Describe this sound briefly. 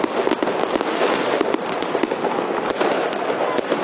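Dense, continuous popping and banging of many New Year's fireworks and firecrackers going off at once.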